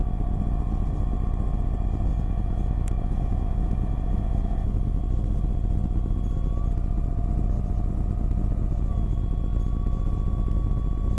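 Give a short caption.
Halley Apollo Fox microlight's engine and propeller droning steadily in flight, heard from the cockpit. A few faint thin tones above the drone step up and down in pitch a few times.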